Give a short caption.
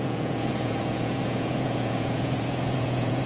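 Small airplane's engine and propeller droning steadily, heard from inside the cockpit on final approach.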